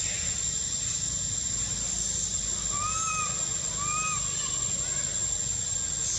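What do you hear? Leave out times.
Young macaque giving short whistle-like coo calls, each rising and falling in pitch.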